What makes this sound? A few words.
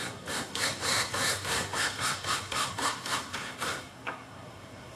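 electric drill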